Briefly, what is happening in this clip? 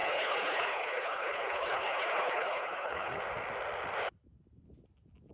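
PNI Escort HP 82 handheld CB radio hissing with its squelch open: steady receiver static from a channel with no signal.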